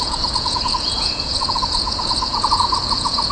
Changjiang, Hainan, China - Tropical birds in the morning
Morning at the roadside in the Bawangling Forest Reserve.
Recorded on Sony PCM-M10 with built-in microphones.
Hainan Sheng, China, 4 April, ~09:00